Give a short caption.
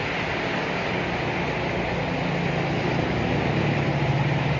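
Heavy tropical downpour in a windstorm: a steady, loud hiss of rain that begins abruptly a moment in.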